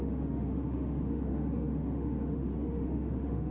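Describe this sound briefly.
Jet airliner cabin noise in cruise: the steady, low, even rush of the engines and airflow heard inside the cabin by the window.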